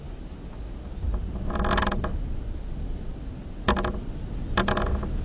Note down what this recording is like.
there's some wooden hut at abandoned watertower. old, inclined with doors swaying in the wind...